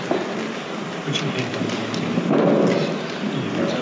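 Low background murmur of a banquet hall, with a sudden dull thump about two and a half seconds in that fades away over about a second.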